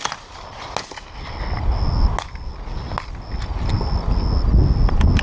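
Shotgun fired once just after the start, a second sharp crack close behind, followed by a few fainter single cracks spread over the next few seconds. A high pulsing chirp runs underneath, and low rumble of wind on the microphone builds in the second half.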